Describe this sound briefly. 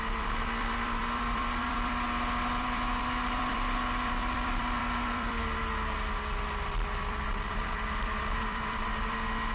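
Onboard sound of a motorcycle engine at speed.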